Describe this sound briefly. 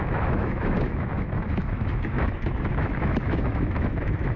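Kiteboard speeding over choppy water: wind buffeting the board-mounted action camera's microphone, water rushing under the board and spray hitting, with many small slaps from the chop.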